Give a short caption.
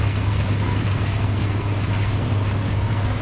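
International 1256 tractor's turbocharged six-cylinder diesel engine running steadily under load, pulling an International stalk chopper that shreds standing corn stalks with a steady rushing hiss.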